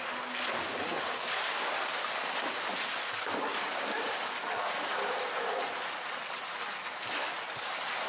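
Pool water splashing and sloshing as a polar bear swims and plays with a floating blue plastic barrel, with a sharp knock about half a second in and a smaller click a few seconds later.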